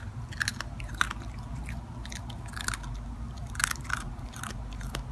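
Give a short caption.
A 12-week-old miniature Australian Shepherd puppy chewing a dry Cheerio, making crisp crunches in two quick runs with a short pause between.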